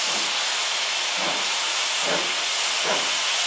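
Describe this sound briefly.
Steam locomotives hissing steadily.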